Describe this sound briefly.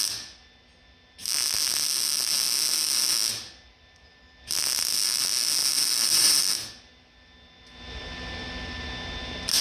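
MIG welder arc crackling and buzzing as wire-feed welds are laid around a patch plate in a steel truck frame.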